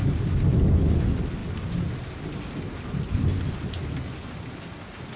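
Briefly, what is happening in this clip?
Wind buffeting the microphone on an open boat.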